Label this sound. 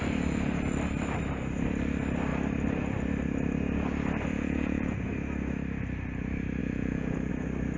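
dirt bike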